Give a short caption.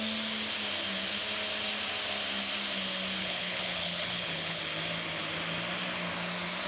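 Super/Pro Stock pulling tractor's engine running flat out under load as it drags the weight-transfer sled.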